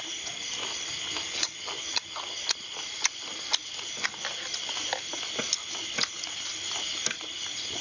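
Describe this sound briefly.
Eating utensils clicking and tapping irregularly against dishes during a meal, over a steady high-pitched hiss.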